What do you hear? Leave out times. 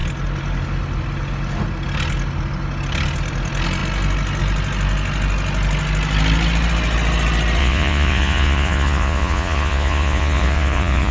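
Perkins diesel engine of a 1986 Bombardier tracked swamp buggy running steadily at idle.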